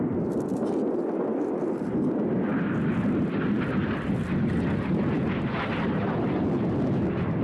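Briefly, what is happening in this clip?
Aermacchi MB-339 jet trainers' single Viper turbojets flying past in formation: steady, loud jet noise.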